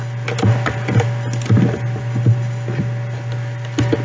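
Computer keyboard keys pressed in irregular single clicks, about eight over four seconds, over a steady low electrical hum.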